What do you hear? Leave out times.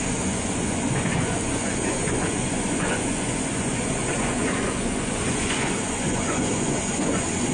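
Steady rumble inside the carriage of a moving Virgin Voyager diesel train, with irregular clacks as the wheels cross rail joints.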